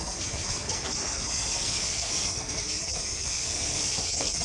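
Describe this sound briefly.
Electric commuter train running past on the track alongside, a steady rushing noise with a strong hiss.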